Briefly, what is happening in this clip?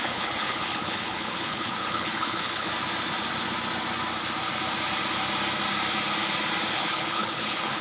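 Band sawmill running steadily while its blade cuts lengthwise through a hard acacia log, a loud continuous machine drone with several steady tones.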